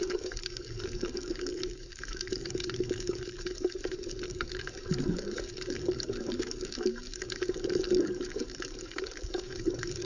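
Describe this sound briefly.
Underwater sound picked up by a camera held beneath the surface over a coral reef.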